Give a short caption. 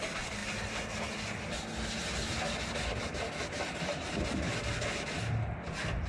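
Green Scotch-Brite scuff pad rubbed back and forth by hand over the painted steel of a Nissan S14's engine bay.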